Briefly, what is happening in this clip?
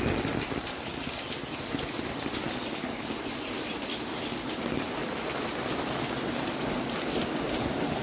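Steady rain falling on a narrow paved alley and its roofs.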